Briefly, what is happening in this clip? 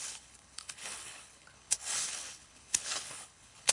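Dry grass and pine needles being scraped and swept aside with a knife blade: repeated rustling swishes, with four or five sharp clicks.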